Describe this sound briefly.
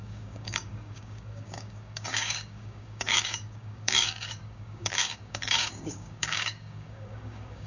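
Mint leaves being pounded in a mortar with a pestle.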